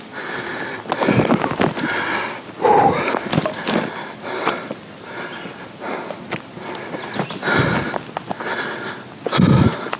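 People breathing hard after a steep uphill climb, with irregular, uneven breaths. A short, louder low sound comes about nine and a half seconds in.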